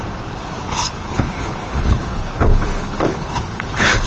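A few faint knocks and scrapes, the loudest about two and a half seconds in: a person climbing up onto a car's roof.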